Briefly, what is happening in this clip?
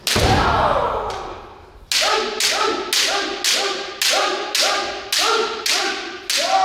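Kendo kirikaeshi drill.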